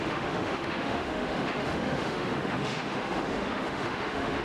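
Potato sorting line running: a steady, dense clatter of potatoes tumbling over the roller table and conveyor, with the machine's rattle underneath.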